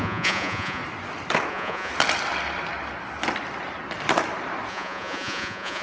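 Ice hockey goalie's skate blades scraping and cutting the ice in sharp pushes and stops, about six times, the first the loudest, over a steady hiss of blades gliding.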